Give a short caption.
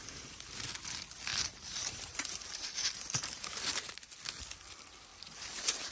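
Dry, brittle vine stems and twigs rustling and crackling in irregular bursts as they are handled and pulled apart.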